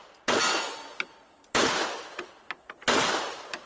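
Handgun fired in a steady string: four shots a little over a second apart, the last right at the end, each with a long echoing tail. Faint sharp ticks fall between the shots.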